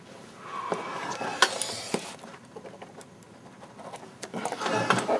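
Pen writing in a paper guest book, with the pages handled: stretches of rustling and scratching and a few sharp clicks, the loudest about one and a half seconds in, with a second stretch of rustling near the end.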